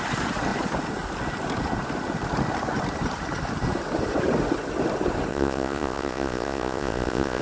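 Wind buffeting the microphone of a moving vehicle on the road, a dense, steady low rumble mixed with road noise.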